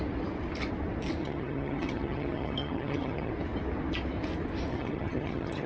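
Fingers mixing rice with spinach curry on a ceramic plate: faint squishing and a few light clicks, over a steady low hum.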